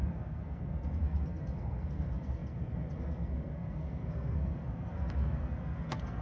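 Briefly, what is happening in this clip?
Steady running rumble of a 285-series sleeper train crossing a steel truss bridge, heard from inside the car.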